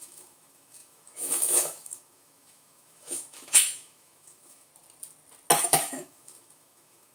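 Loud, wet bites and slurps into a whole ripe pineapple, in three bursts about two seconds apart.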